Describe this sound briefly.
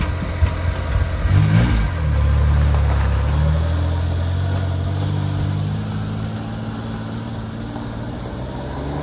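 Suzuki Carry 4x4 mini truck engine pulling away after a few knocks.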